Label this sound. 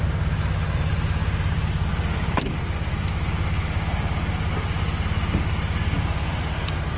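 truck engine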